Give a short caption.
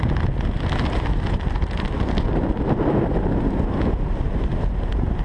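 Wind rushing over the microphone of a skydiver's camera under an open parachute canopy: a steady low rumble.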